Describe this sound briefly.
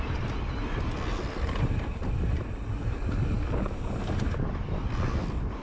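Steady wind rumble on the microphone of a camera on an electric mountain bike being ridden, mixed with the tyres rolling over the track.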